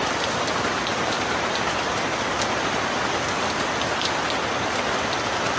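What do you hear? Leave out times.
Heavy rain falling steadily: an even hiss with scattered sharper drop ticks.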